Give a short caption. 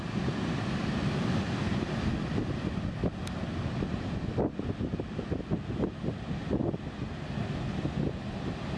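Heavy Atlantic breakers crashing on rocks and beach in a continuous deep rush of surf, with strong wind buffeting the microphone.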